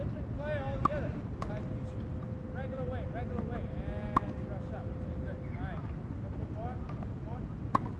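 Tennis racket striking a ball during a drill: three sharp pops about three and a half seconds apart, over faint background voices.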